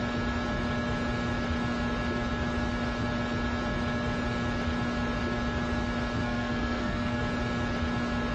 Fluorescent lightbulb hum buzz (Extended)
The hum buzz of an old fluorescent lightbulb in an office workspace. Could be used in something that has to do with level 0 of the backrooms.